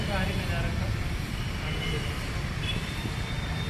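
Steady low rumble of outdoor city ambience, with faint distant voices in the first half-second.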